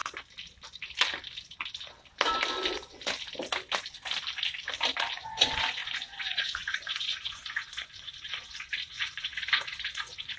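Hot oil sizzling and crackling around pieces of fried tongkol (mackerel tuna) in a wok as they are lifted out to drain. Metal spatula and slotted ladle scrape and clink against the wok about 2.5 and 5.5 seconds in.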